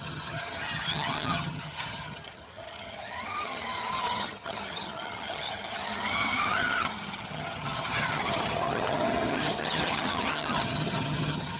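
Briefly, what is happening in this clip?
Brushless electric motor of a 1/5-scale Losi 5T RC truck whining up and down in pitch with each burst of throttle, over tyre noise on gravel. There are several whines.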